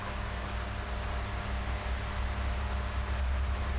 Srem, near hospital - transformer chamber among bushes
recorder near a transformer chamber. i like the blend between the straight forward, symmetric buzz of the transformer and the eclectic, unidirectional chirp of nature and hissing wind
Gmina Śrem, Poland, 12 August 2012